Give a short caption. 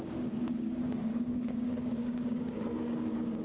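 Motorboat engines running at speed through rough water, with wind on the microphone.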